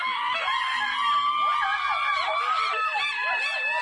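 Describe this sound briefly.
Several women and girls screaming and shrieking with excitement in high-pitched, long-held screams that overlap one another, mixed with excited voices.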